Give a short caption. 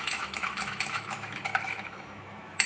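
A metal spoon stirring iced milk and cappuccino in a tall glass, clinking rapidly against the ice and glass.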